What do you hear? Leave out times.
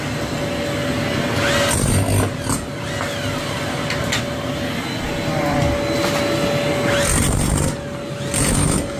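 An electric chisel hammer runs in about six short bursts as its flat blade chips rotten wooden floorboards off the concrete slab. Under it a dust-extraction vacuum, hosed to the tool, runs steadily with a constant hum.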